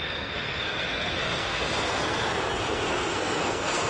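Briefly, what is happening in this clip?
Jet airliner flying past.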